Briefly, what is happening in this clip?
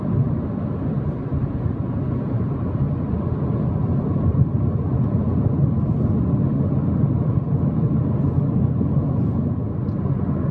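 Steady road noise of a car driving at highway speed: an even rumble of tyres and engine that holds at one level throughout, with a faint steady hum on top.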